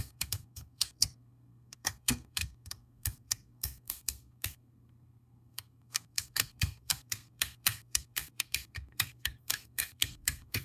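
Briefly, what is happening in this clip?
LEGO bricks and Technic pins being pressed and snapped together by hand.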